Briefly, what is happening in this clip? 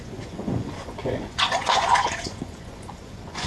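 A small fish dropped back into the water of an ice-fishing hole.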